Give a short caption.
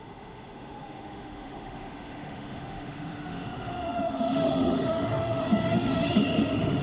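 Hamburg S-Bahn DB Class 474 electric train pulling into the platform.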